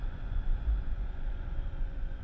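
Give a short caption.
Motor vehicle engine running steadily on the move, its note wavering a little, under a heavy rumble of wind on the microphone.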